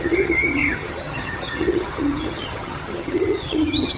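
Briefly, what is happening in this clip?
House sparrows chirping on and off, short high chirps.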